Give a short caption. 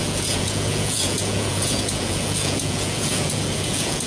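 Automatic cutlery wrapping machine running.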